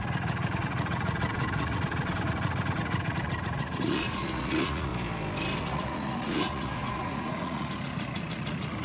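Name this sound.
motorcycle engine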